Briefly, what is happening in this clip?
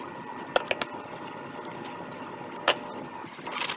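Potato pancakes sizzling in butter in a hot pan, with a steady crackle.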